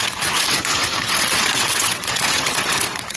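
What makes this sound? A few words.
packing paper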